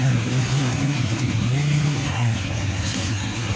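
A steady, low engine hum of street traffic, with indistinct voices mixed in.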